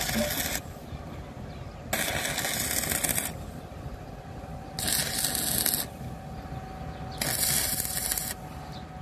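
Electric arc welding crackling in four short bursts of about a second each, with gaps between them: tack welds being laid on a worn bolt of a baler's hydraulic oil reservoir that had come loose. A faint steady whine runs underneath.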